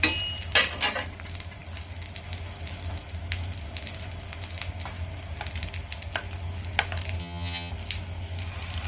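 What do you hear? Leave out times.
Steady sizzling of pitha batter frying in butter in a nonstick pan.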